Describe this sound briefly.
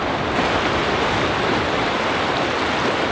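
Steady rush of a fast-flowing river.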